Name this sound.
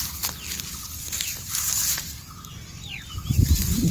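animal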